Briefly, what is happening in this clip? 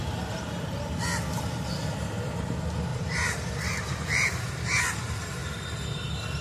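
A crow cawing.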